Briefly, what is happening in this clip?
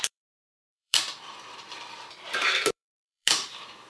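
Fingerboard rolling on granite with sharp clacks of the board popping and landing, in six short takes, each cut off abruptly into dead silence.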